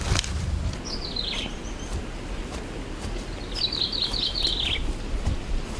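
A bird calling twice. About half a second in comes a short phrase falling in pitch; about three and a half seconds in comes a longer run of quick notes, also falling.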